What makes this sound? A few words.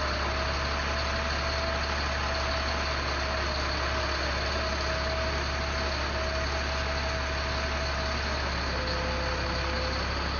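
truck engine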